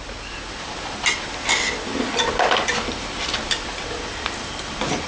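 A few separate light clicks and knocks from a small tin can being handled, the clearest a little under two and a half seconds in.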